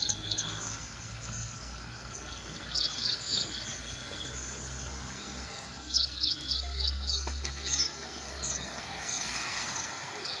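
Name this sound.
bird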